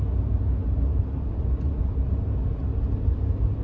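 Steady low rumble of road and engine noise inside the cabin of a moving van.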